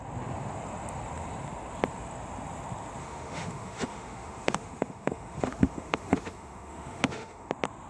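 Irregular sharp clicks and taps close to the microphone, coming several a second between about four and a half and six and a half seconds in and sparser elsewhere, over a low steady outdoor background rumble.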